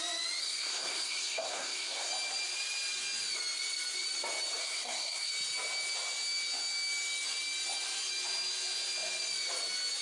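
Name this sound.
power tool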